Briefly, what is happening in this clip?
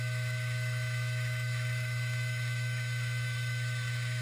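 Small CNC router's high-speed spindle with a fine end mill running with a steady whine as it cuts through a translucent sheet.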